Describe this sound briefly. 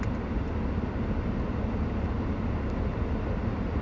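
Car cabin background noise from the running air conditioning: a steady loud rushing over a low road-and-engine rumble, heard through the action camera's built-in microphone.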